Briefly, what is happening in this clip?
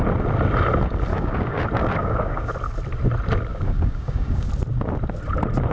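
Strong wind buffeting the microphone in a loud, continuous rumble, over the hiss and slap of choppy waves and splashing around a sea kayak, with irregular splashes as the paddle strikes the water.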